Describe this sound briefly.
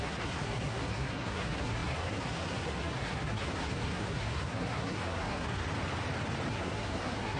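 Water in a fountain running and splashing steadily: an even, unbroken rushing hiss.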